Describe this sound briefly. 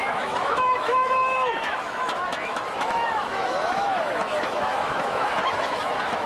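Football crowd in the stands: many overlapping voices talking and calling out, with no clear words.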